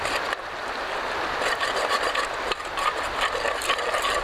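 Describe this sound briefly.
Shallow mountain stream rushing over stones, with a low rumble of wind on the microphone at times.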